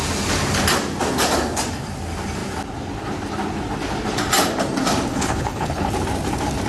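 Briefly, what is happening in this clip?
Heavy forging-shop machinery running with a steady low rumble.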